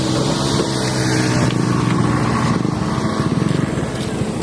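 Motorcycle engine running at a low, even beat. The beat grows plainer about two seconds in.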